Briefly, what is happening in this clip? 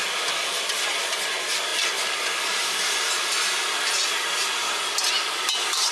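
Metal spatula scraping and knocking against a wok as rice noodles are stir-fried, over a steady roaring hiss from the gas burner and frying.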